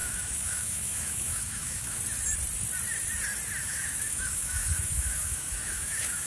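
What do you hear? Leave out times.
Baby American alligators chirping in the den.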